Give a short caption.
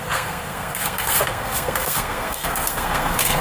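A metal spoon scraping and clinking against an aluminium saucepan as a salad is tossed in it, in short irregular strokes, over a steady low rumble.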